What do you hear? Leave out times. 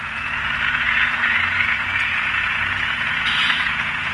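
N scale model freight train running past, the cars giving a steady rolling noise on the track with a low steady hum underneath.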